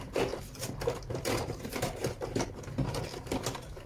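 Irregular clicks and taps of a cardboard advent calendar door being opened and the small product packaging inside being handled.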